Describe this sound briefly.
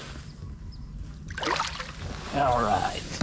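A hooked bass being fought and reeled in from a kayak.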